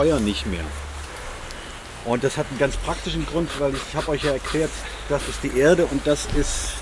grube louise, schwitzhütte, preparation talk
shamanistic chief of a "schwitzhütten" ceremony describes parts of the procedure
soundmap nrw: social ambiences/ listen to the people - in & outdoor nearfield recordings